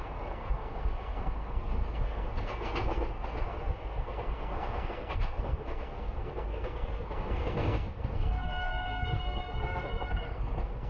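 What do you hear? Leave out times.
Indian Railways passenger train running at speed, heard from an open coach door: steady rail clatter and a loud low rumble.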